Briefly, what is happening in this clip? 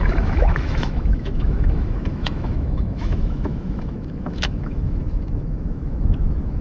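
Wind buffeting the microphone and small waves lapping against a plastic kayak's hull.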